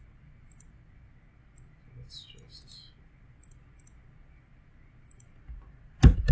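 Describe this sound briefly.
Computer keyboard keystrokes and mouse clicks.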